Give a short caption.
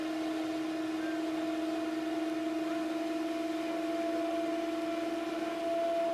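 A firework fountain hissing steadily as it showers sparks, growing louder, with two long steady held tones over it.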